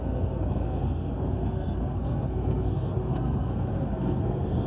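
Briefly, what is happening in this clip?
A truck's diesel engine runs steadily with tyre and road noise, heard from inside the cab while cruising on the highway.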